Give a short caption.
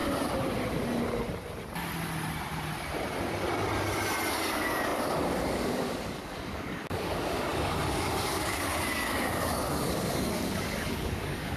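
Busy road traffic: motorbikes and cars passing close by in a steady stream, with a falling engine whine each time one goes past, several times over, over a low engine drone.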